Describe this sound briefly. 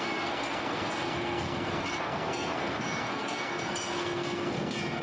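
Bascule bridge's steel leaves and lift machinery in operation: a steady loud rumble with a faint hum that comes and goes.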